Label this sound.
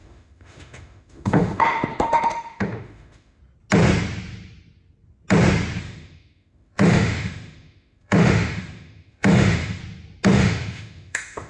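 tractor engine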